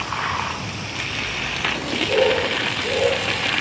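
Water from a garden hose splashing steadily onto soil, a faint continuous hiss.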